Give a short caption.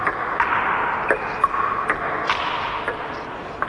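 Table tennis rally.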